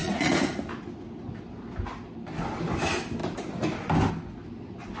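Kitchen drawer being opened and shut, with a sharp wooden knock about four seconds in. Lighter knocks and clatter come near the start.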